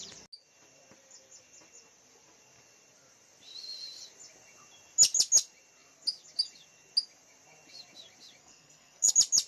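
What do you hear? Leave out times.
Blue-crowned hanging parrots (serindit) calling: rapid, shrill high-pitched chirps and twitters.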